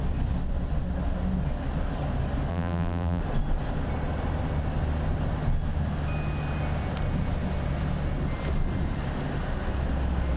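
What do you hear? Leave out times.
Inside a minibus driving in heavy rain: a steady low engine and road rumble with an even hiss of rain on the bodywork and windscreen.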